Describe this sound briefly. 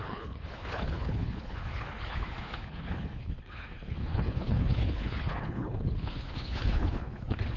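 Wind rushing over the microphone of a skier's camera during a fast downhill run, with the hiss and scrape of skis on chopped-up snow surging and easing through the turns.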